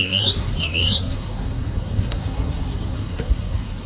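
A bird calling with quick whistled notes that dip and rise again, two of them in the first second, over a steady low rumble.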